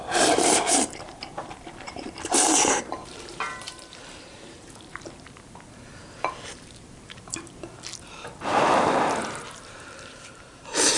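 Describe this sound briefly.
Close-miked eating of spicy instant ramen: a series of short, loud slurps of noodles and broth, with quieter chewing between them.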